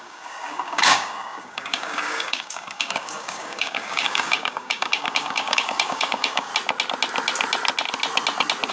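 Buttons on a wall-mounted programmable thermostat clicking as they are pressed over and over, several clicks a second from about three and a half seconds in, while the setpoint is raised to call for heat. There is a single louder knock about a second in.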